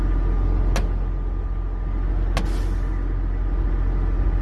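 Steady low rumble of a vehicle, with two sharp clicks: one about half a second in and a louder one a second and a half later.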